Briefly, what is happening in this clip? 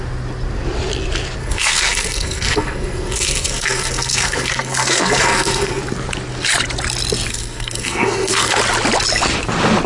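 Hooked pike thrashing at the surface beside the boat while being played on the line, water slopping and splashing.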